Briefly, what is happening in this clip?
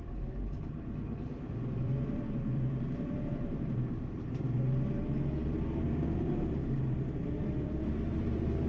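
Mercedes-Benz Citaro city bus engine idling.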